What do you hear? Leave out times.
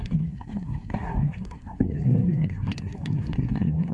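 Muffled underwater noise picked up by a camera held beneath the surface: a low, churning water rumble with gurgling bubbles and scattered small clicks and knocks.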